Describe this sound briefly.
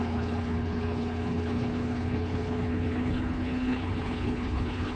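Motorboat engine running steadily at speed while towing a tube, a constant drone with no change in pitch.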